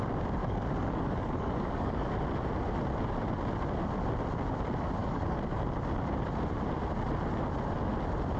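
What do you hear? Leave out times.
Freefall wind rushing over a skydiver's body-worn camera microphone: loud, steady wind noise that does not let up.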